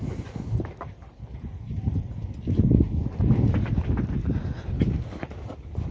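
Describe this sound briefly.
Zebu cattle moving about on sandy ground close by: irregular low thuds and scuffing rustles, with no calls.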